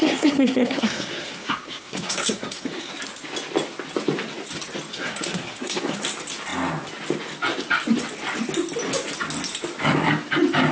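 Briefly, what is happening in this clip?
Two puppies growling in play as they tug a rope toy between them, with scuffling and shuffling on the carpet.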